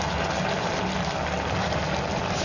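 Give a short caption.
Raw mango pieces simmering in sugar syrup in a steel pot, bubbling steadily as a plastic spoon stirs them, with a couple of light clicks of the spoon.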